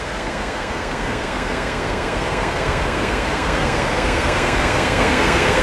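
Water pouring steadily over a long, low dam on a river: an even rush of falling water that grows gradually louder toward the end.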